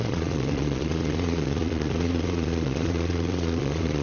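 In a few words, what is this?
ATV engine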